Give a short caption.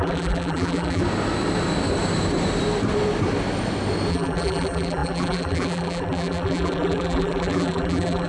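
Train rolling over station tracks, its wheels clicking over rail joints and points, with a faint high squeal from the wheels now and then.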